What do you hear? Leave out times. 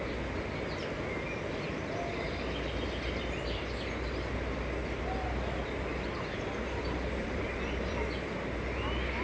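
Steady rushing of a flowing river, with a few faint bird chirps here and there.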